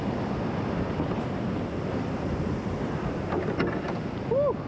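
Rushing creek whitewater around a kayak, a steady rush. It is broken by a few sharp knocks a little past halfway, and near the end by a short tone that rises and falls.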